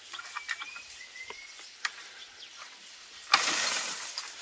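Two short thin bird whistles with scattered faint clicks in the first two seconds. About three and a half seconds in, a louder burst of rustling noise starts and fades over about a second.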